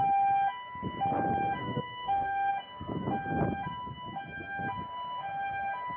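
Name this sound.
crane alarm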